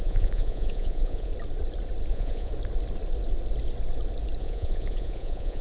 Vyžuonos, Lithuania, river underwater
river underwater not so far from a dam